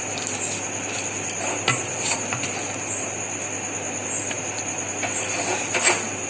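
Steel ladle knocking and clinking against a stainless steel pot and serving bowl as curry is ladled out, a few light knocks with the loudest about five and a half seconds in, over a steady hiss.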